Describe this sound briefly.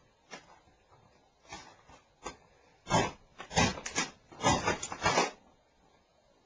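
Heavy motocross boots stomping on and grinding a broken cassette recorder, its plastic casing and parts cracking and crunching underfoot.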